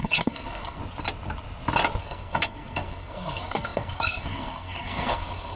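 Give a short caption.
Tow chain and hooks clinking and rattling as they are worked under the front of a car, among scrapes and knocks.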